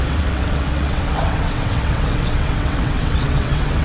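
Steady outdoor background noise with insects chirring, and one short click near the end.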